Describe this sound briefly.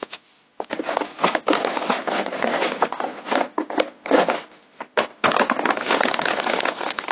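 Paper rustling, crinkling and tearing as handmade paper blind bags are handled, squeezed and opened.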